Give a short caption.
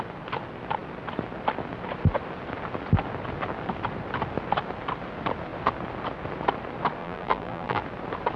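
Horse's hooves clip-clopping on a dirt track.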